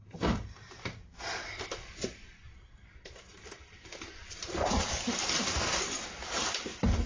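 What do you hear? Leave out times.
A string of handling noises: rustling from a plastic bag being handled, with knocks and thuds in between.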